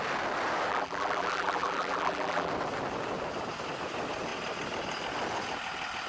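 The truck's 5.9-litre Cummins inline-six turbo diesel idling steadily.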